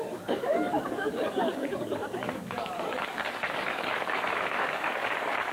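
Studio audience laughing, then breaking into steady applause about two and a half seconds in.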